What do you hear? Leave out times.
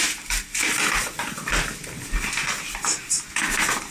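Paper flour bag crinkling and rustling in the hands, in irregular bursts, as flour is shaken out of it into a plastic mixing bowl.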